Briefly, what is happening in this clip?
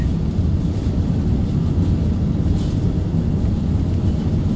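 Airbus A380's Rolls-Royce Trent 900 engines and rushing air heard inside the rear passenger cabin during takeoff: a loud, steady, low rumble.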